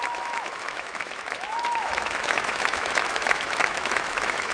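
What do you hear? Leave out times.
Large audience applauding in an arena.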